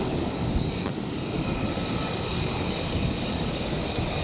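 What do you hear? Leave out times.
F-35C's single Pratt & Whitney F135 turbofan running on the carrier's flight deck.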